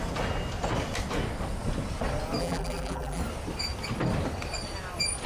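Narrow-gauge railway carriage wheels knocking over rail joints as the train slows into the station, the knocks coming further apart, with a heavier clunk about four seconds in. A thin high wheel or brake squeal sets in near the end.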